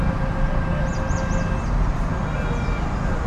Tianya, Sanya, Hainan, China - Traditional flutes in an urban mangrove pavilion
On a pavilion walkway outside a fragment of mangrove forest in Sanya city, an older couple play a traditional wind instrument to notation taped to a wall. Birds sing in the mangroves, and the occasional fish jumps in the river, while traffic rumbles and beeps past according to the traffic lights.
Recorded on Sony PCM-M10 with built-in microphones.
Hainan Sheng, China, 8 April 2017, 18:29